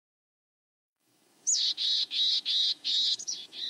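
A bird calling, starting about one and a half seconds in: one high falling note, then a run of repeated notes, about four a second, fading toward the end.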